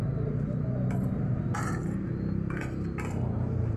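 Raw chicken pieces with spices and oil being mixed in a stainless steel pot, the pot clinking and scraping a few short times, over a steady low hum.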